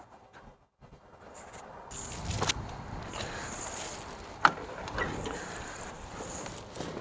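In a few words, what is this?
truck seat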